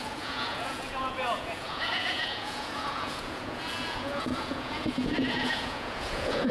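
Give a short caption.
Footsteps crunching through dry leaf litter and brush.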